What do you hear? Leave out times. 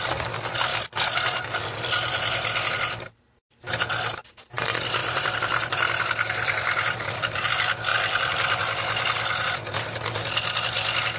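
Scroll saw running with its blade cutting through stacked wood, a steady machine hum under the cutting.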